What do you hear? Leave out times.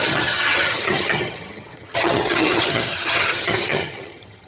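Alcohol-pad sachet-making machine running in automatic cycles.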